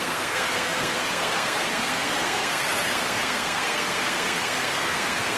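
Steady, even hiss with no speech: the background noise of the recording.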